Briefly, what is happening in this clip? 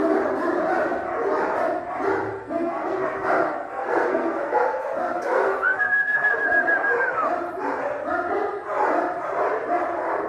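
Great Dane puppy whining and barking over a jumble of people's voices.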